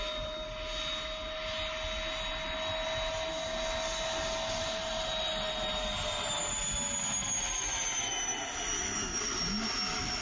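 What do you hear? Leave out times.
Engine of a large RC scale propeller plane running with a steady high whine.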